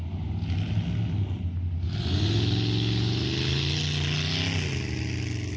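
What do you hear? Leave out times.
An off-road mud-bogging vehicle's engine running loud under a low, steady hum.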